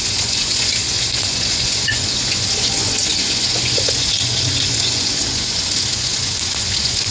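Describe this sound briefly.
Pork slices sizzling on an electric grill pan.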